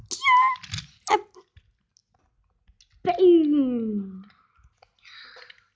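A child's voice making wordless vocal sounds: a few short bursts in the first second and a half, then a long cry falling steadily in pitch, lasting about a second from about three seconds in. A soft breathy hiss follows near the end.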